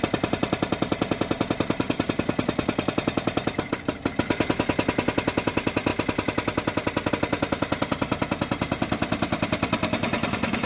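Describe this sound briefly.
Hydraulic rock breaker on a JCB tracked excavator hammering into a boulder, a fast, even run of heavy chisel blows.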